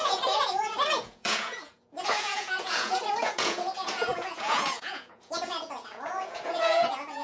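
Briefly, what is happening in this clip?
Several people's voices talking over one another.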